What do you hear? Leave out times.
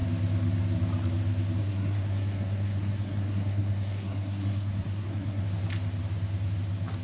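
Hydroplane engine running with a steady low drone that keeps one pitch while it slowly fades away.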